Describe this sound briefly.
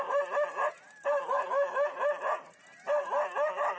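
A dog barking in rapid volleys of sharp barks, holding a leopard at bay.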